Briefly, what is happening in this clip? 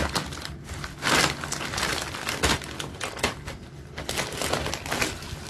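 Plastic courier mailer bag crinkling and rustling in irregular crackles as hands open it and pull a planner out.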